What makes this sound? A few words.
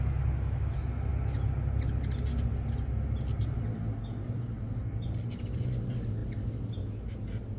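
hummingbird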